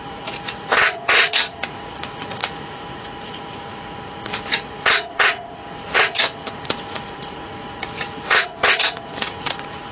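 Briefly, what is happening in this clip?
Mallet striking a leather stamping tool held on veg-tan leather over a stone slab.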